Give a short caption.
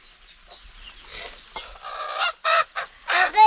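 Domestic chickens clucking in a series of short calls.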